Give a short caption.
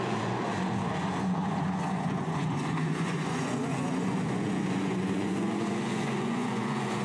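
Several dirt-track stock car V8 engines racing at once, loud and steady, their overlapping engine notes rising and falling as the cars run through the turns.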